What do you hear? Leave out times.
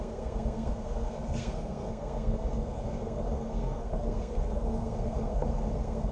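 Steady rumble of wind on a handlebar-mounted camera's microphone, together with bicycle tyres rolling on the road at speed.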